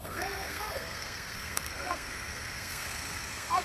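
A long drag on a pod vape: a steady, soft airy hiss of air drawn through the device, lasting about three and a half seconds.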